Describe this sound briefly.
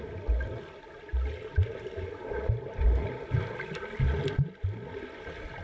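Underwater pool sound heard through a GoPro's waterproof housing: muffled water sloshing with frequent, irregular low thuds from swimmers' kicks and splashes, over a steady hum.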